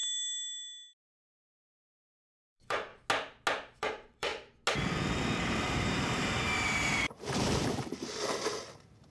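A bright bell-like ding as a lightbulb idea pops up, fading within about a second. After a pause come six sharp knocks in even succession, then a loud, steady rushing noise that breaks off and resumes more roughly, fading near the end.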